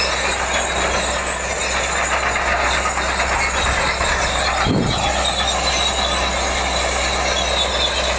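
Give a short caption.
Caterpillar D8 crawler tractor working under load while pulling a deep plough: steady diesel engine noise with clanking steel tracks and a steady high-pitched squeal.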